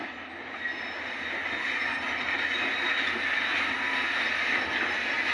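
JCB tracked excavator running and working, its engine and hydraulics driving the arm and bucket among loose rock. The noise grows louder over the first two seconds, then holds steady.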